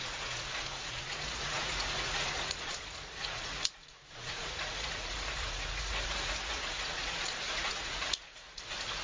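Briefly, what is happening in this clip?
Steady rain falling, with water dripping off the edge of a corrugated roof.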